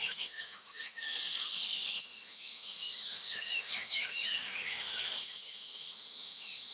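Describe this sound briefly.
A dense chorus of small caged birds singing in an aviary: rapid high trills and chirps, one short phrase after another without a break.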